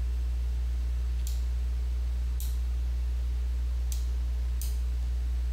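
About five separate computer mouse-button clicks, spaced irregularly, over a steady low electrical hum.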